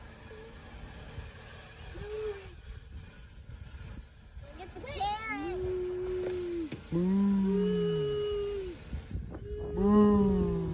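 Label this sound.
human voice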